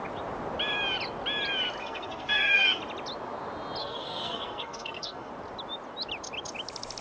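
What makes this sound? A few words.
birds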